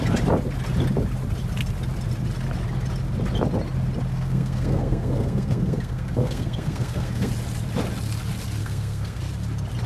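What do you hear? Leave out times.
A vehicle engine running at a steady low drone while moving, with wind buffeting the microphone and a few brief knocks.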